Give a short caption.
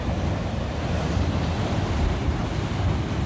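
Sea waves surging and breaking into a narrow rock gully below the cliff, a loud churning wash of surf with wind buffeting the microphone.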